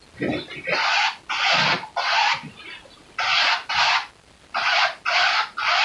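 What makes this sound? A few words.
paintbrush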